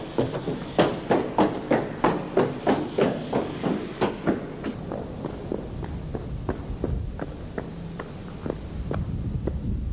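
Running footsteps on stone, about three steps a second, loud at first and then fading away over the second half. A low hum sits underneath.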